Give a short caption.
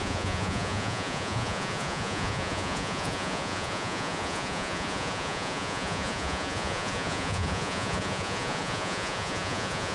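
Steady rainfall, an even, unbroken hiss with no rhythm or pitch.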